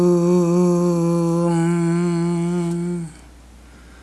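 A man's voice chanting one long, steady note with a slight waver. It stops about three seconds in.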